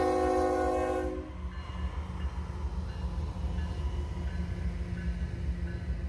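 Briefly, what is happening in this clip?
Diesel freight locomotive horn sounding at a grade crossing: one short blast.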